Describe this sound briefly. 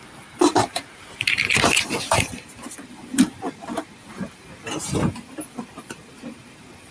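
Handling noises picked up by a video-call microphone as someone gets up and moves about: scattered knocks and clicks.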